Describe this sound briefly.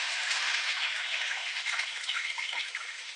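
Chicken broth poured from a roaster pan through a cloth-lined strainer into a bowl.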